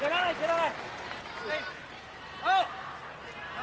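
Men's voices shouting short, drawn-out calls across a hushed wrestling arena, with a few separate shouts and the loudest about three-quarters of the way through.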